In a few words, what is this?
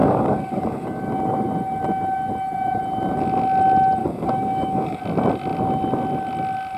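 train horn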